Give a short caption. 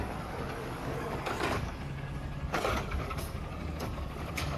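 Peterbilt 320 side-loader garbage truck running on compressed natural gas while its automated arm works the carts: a steady engine sound with several sharp clanks.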